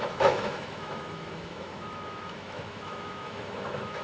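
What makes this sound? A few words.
excavator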